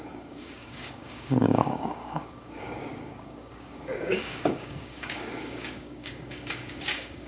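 A domestic cat making a short, low vocal sound about one and a half seconds in, and a briefer one a little after four seconds in, with faint clicks through the rest.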